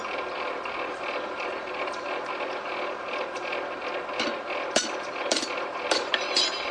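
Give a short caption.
A hand hammer strikes steel on an anvil.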